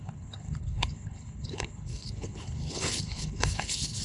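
A macaque biting into a rambutan and tearing at its tough, spiky rind with its teeth. A few sharp crunches come first, then denser crunching toward the end.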